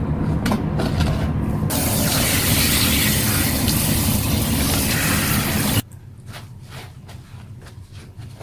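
Tap water running and splashing over a fish being rinsed on a plastic cutting board. It starts about two seconds in and cuts off suddenly about four seconds later. Faint clicks come before and after it.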